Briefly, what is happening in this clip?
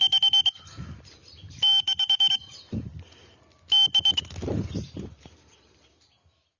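Baby lovebird giving shrill, loud calls close by.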